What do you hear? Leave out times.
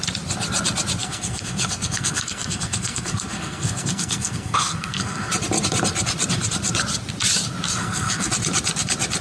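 A pen rubbed hard back and forth over folded paper on a desk, making a quick, irregular scratching with a few louder strokes. The pressure transfers the graphite of a pencil drawing through to the folded-over half of the sheet.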